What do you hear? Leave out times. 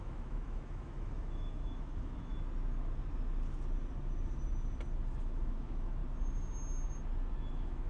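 Car driving in city traffic: a steady low rumble of engine and road noise.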